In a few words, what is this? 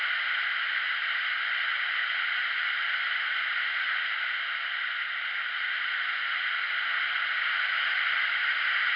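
wind noise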